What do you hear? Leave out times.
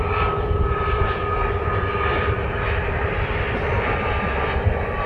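Cessna 510 Citation Mustang's twin Pratt & Whitney Canada PW615F turbofans at low power as the jet touches down and rolls out. They are heard as a faint whine that slowly falls in pitch, over a steady lower hum and a low rumble.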